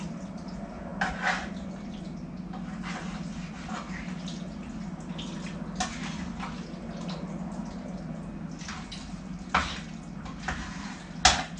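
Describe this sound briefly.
Spoon stirring a pot of wet vegetable and bean casserole, the liquid sloshing, with occasional sharp knocks of the spoon against the pot.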